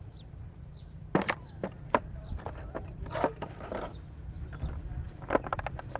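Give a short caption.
Scattered knocks and clatters of a blue plastic tool case and its loose metal parts being handled and rummaged through by a monkey, a few sharp clicks at a time with quieter shuffling between.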